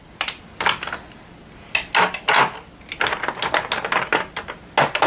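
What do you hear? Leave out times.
Plastic lip gloss tubes and lip product packages clicking and clacking against each other and against clear plastic organizer trays as they are picked up and set down by hand. The clicks come irregularly, in quick runs with short pauses.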